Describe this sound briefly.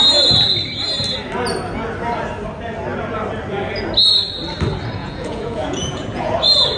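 Basketball shoes squeaking on a hardwood gym floor, several short high squeals, and a basketball bouncing, with voices echoing in a large hall.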